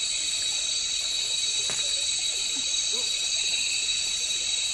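Steady, high-pitched chorus of night insects, several shrill tones held without a break, with one sharp click about two seconds in.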